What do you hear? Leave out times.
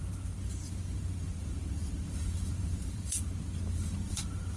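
A few sharp clicks from an Ozark Trail ball-bearing folding knife as its blade is worked open and shut and the lock catches.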